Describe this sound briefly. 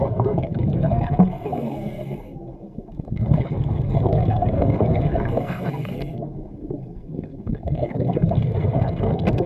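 Scuba diver breathing through a regulator underwater.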